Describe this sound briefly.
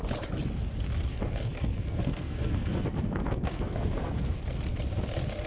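Wind buffeting an action camera's microphone at downhill mountain-biking speed, over a steady low rumble of knobby tyres on a dirt-and-gravel trail. Frequent small clicks and rattles come from the bike jolting over the bumps.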